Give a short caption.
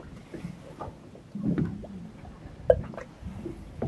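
Water lapping against the hull of a drifting boat, with scattered small slaps and drips.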